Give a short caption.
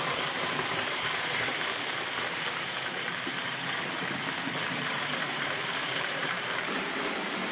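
Model trains running on metal track.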